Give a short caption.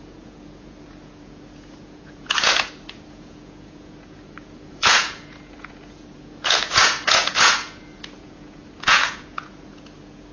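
Sharp mechanical clicks and clacks from a Tokyo Marui H&K USP gas blowback airsoft pistol being worked by hand. They come singly or in quick clusters at irregular gaps.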